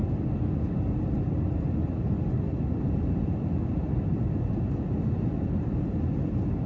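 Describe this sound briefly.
Steady cabin noise inside an Airbus A319 in flight: jet engine and airflow as an even, low rush that does not change.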